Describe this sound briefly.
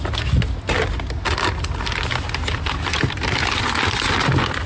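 Plastic packaging bag crinkling and rustling, with scattered handling clicks, as a new plastic kidney grille is lifted out of its cardboard box.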